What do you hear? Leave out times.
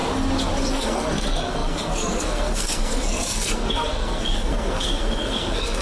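Indistinct voices and busy market background, with scattered short clicks and crackles from glass phone-screen panels and protective plastic film being handled.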